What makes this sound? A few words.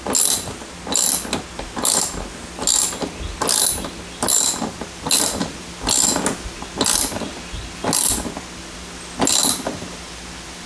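ratchet wrench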